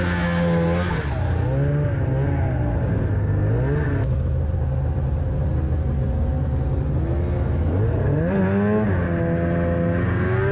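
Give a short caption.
Arctic Cat ZL600 snowmobile's two-stroke twin engine running under way, its pitch rising and falling with the throttle.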